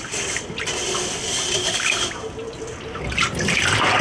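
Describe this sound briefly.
Kitchen tap running into a bowl as rice is washed by hand in a stainless-steel mesh sieve, the grains swished and rubbed in the water.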